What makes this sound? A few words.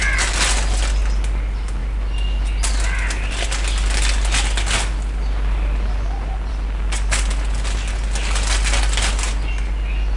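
plastic bag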